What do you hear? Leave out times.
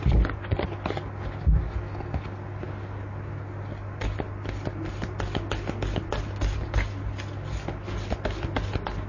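A deck of tarot cards being gathered up and shuffled by hand.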